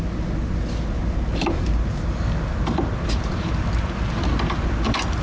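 A few small, sharp metallic clicks and taps as a brass Schrader core removal tool is unscrewed and lifted off a heat pump's refrigerant service port, over a steady low rumble.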